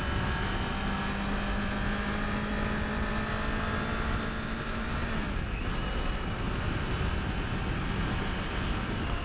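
Kawasaki Z400's 399 cc parallel-twin engine running at a steady cruise under the rider, mixed with heavy wind and road rumble; the engine note changes slightly about five and a half seconds in.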